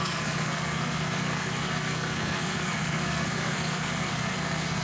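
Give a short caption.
Wood-Mizer LT15 portable band sawmill running steadily, its sawhead engine humming.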